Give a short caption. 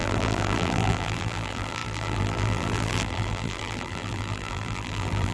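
Car driving on a wet road: a steady low engine hum under an even hiss of tyre and road noise.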